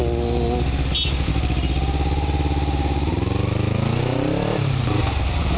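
Kawasaki Ninja 250's parallel-twin engine running at low revs in slow traffic. A little past halfway it revs up smoothly for about a second and a half, then eases off again.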